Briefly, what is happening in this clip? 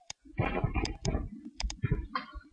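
Computer mouse clicking repeatedly, an irregular run of single clicks with some in quick pairs, as faces are picked one by one on a 3D model.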